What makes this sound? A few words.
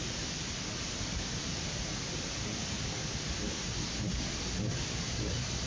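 background noise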